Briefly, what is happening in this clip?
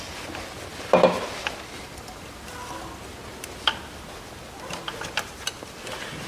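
Scattered short clicks and knocks of plastic glow plug connector caps and a small hook tool being worked loose by gloved hands; the caps are a tight fit.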